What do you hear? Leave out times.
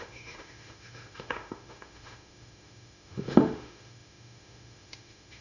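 Tile nippers snapping pieces off ceramic wall tile.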